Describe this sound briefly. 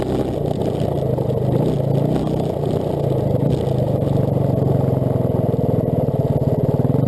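Trail motorcycle engine running under way, its revs repeatedly rising and falling as the throttle is worked.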